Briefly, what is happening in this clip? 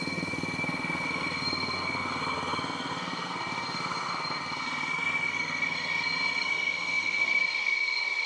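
Twin General Electric F404 turbofan engines of an F/A-18D Hornet fighter as it taxis along the runway: a steady high-pitched jet whine over a rushing noise.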